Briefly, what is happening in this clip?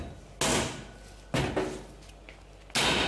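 Heavy butcher's cleaver chopping through a half lamb carcass and its bones on a wooden chopping block.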